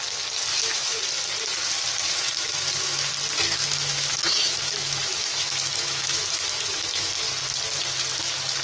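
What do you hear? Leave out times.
Chopped garlic, green chillies and ginger sizzling steadily as they fry in a little oil in a kadhai.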